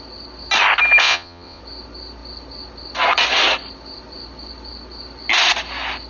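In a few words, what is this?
spirit box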